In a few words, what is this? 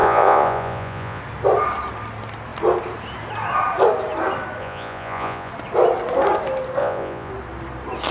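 dog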